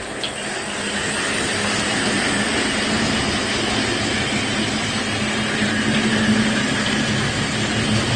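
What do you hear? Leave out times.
Hornby 00-gauge model trains running on the track, among them the Smokey Joe locomotive hauling the 75T breakdown crane: a steady rushing rumble of small electric motors and wheels on rail, with a faint varying hum underneath.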